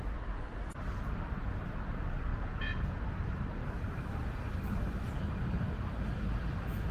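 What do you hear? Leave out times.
Street traffic noise from passing cars.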